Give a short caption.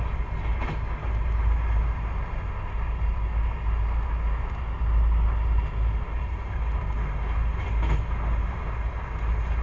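Steady low rumble of a moving passenger train heard from inside the coach, with a faint steady whine and a few light clicks.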